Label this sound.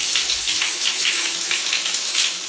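water spray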